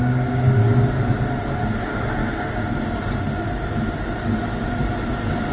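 DB Class 101 electric locomotive running, heard from the coach behind it: its traction converter hums in several steady tones over the train's rolling noise. The strong lowest tone drops out about one and a half seconds in.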